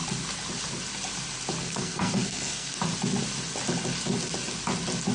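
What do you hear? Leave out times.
Diced potatoes and chopped red onion sizzling in hot oil in a non-stick frying pan, with a wooden spatula stirring and scraping them in many short strokes.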